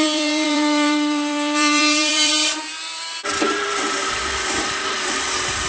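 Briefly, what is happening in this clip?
An oscillating multi-tool buzzes against the steel seam of the tailgate's glass surround, its pitch sagging and recovering under load.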